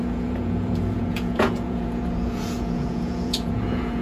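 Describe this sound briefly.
Steady mechanical hum of operating-room equipment.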